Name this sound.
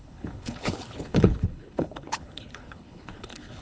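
boat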